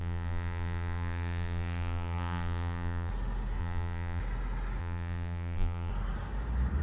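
2020 Ford Mustang GT's 5.0-litre V8 idling steadily with its active exhaust set to Quiet mode, heard from inside the cabin with the driver's window open; near the end the engine starts to rev and grows louder.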